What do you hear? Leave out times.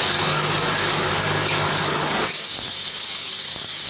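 A power tool running steadily with a rasping noise.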